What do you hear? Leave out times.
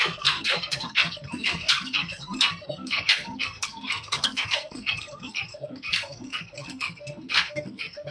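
Old Ruston Hornsby stationary diesel engine running with a steady, even beat and a rhythmic mechanical clatter.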